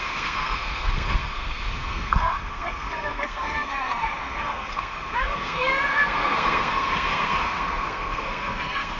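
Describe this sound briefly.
Shallow sea water lapping and sloshing around a camera held at the waterline, with a steady low rumble of water and wind on the microphone and faint distant voices.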